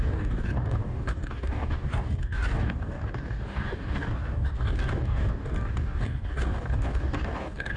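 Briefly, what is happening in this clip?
Wind noise on the microphone of a mountain bike's camera with tyre rumble on a dirt trail, plus frequent short rattles and knocks from the bike over bumps.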